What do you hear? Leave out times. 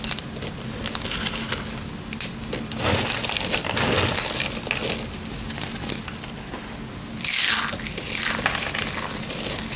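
Dry, hard soap curls and shavings crunching and crackling irregularly as hands press and rub through a pile of them, with a few sharp snaps of pieces breaking.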